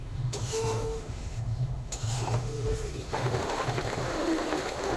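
Snakehead fish curry boiling hard in an iron kadai over a wood fire: a dense, steady bubbling that comes in suddenly about three seconds in. Before it, a spoon scrapes in the pan twice.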